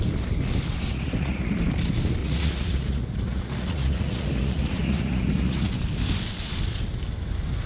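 Wind rushing over the camera microphone while skiing downhill, a heavy low rumble, with the hiss of skis scraping and carving on packed snow that swells and fades with each turn.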